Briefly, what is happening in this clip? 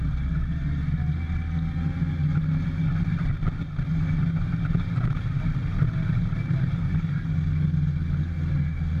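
Motorcycle engine running while riding, heard close from the handlebars.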